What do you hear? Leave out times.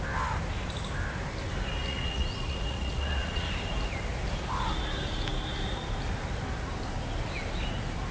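Park bird ambience: scattered short calls from several birds over a steady low background rumble.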